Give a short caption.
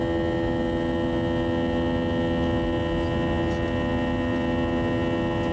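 The Airbus A320's IAE V2500 turbofan at takeoff thrust, heard from the cabin beside the engine: a steady buzzsaw drone made of many evenly spaced tones, the sign of the fan blade tips running faster than sound.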